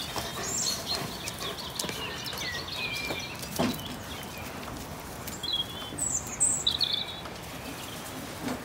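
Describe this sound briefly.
Domestic tabby cat meowing a few times.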